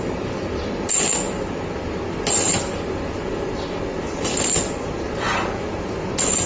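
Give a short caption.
Stick (arc) welder striking a string of short tack welds on a notched, bent square hollow steel tube.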